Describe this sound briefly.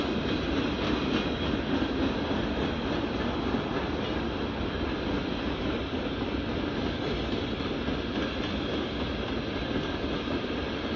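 Norfolk Southern mixed freight train's cars rolling past on steel wheels, a steady, unbroken noise of wheels on rail.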